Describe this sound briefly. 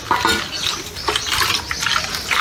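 Homemade liquid soap being poured and scraped out of a plastic basin into a basin of foamy soap: wet sloshing and dripping, broken by a few sharp plastic knocks.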